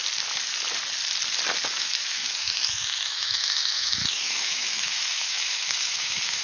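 Chicken pieces sizzling steadily as they fry in a pan over an open wood fire.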